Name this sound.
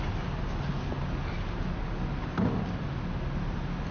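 forklift engine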